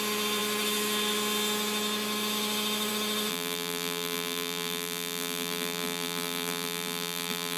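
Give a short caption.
Gas-powered Align T-Rex 700 RC helicopter running with its rotor spinning, lifting into a low hover. Its small two-stroke petrol engine and rotor make a loud, steady drone that holds one pitch throughout.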